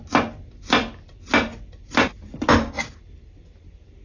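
Kitchen knife slicing garlic cloves on a bamboo cutting board: about six sharp knocks of the blade on the board, roughly half a second apart.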